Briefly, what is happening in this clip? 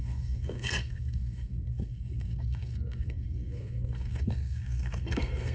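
Rustling and crinkling of small clothes being handled and folded close to the microphone.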